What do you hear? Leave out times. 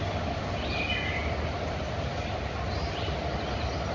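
Outdoor ambience: a steady background hiss with a low rumble, and a few short bird calls.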